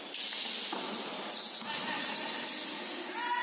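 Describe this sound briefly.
Basketball bouncing on a concrete court in a large echoing hall, with players' voices.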